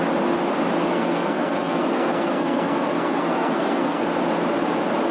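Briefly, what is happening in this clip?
Paint spray booth's ventilation fans running: a steady rush of air with a low hum underneath.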